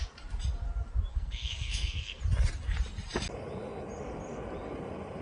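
Outdoor ambience: wind buffeting the microphone with a few bird chirps and light clicks. About three seconds in it cuts abruptly to a steady, even hiss.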